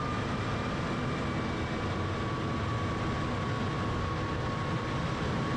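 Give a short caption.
John Deere 6155R tractor's diesel engine and drivetrain running steadily under load while pushing snow with a front-mounted plow.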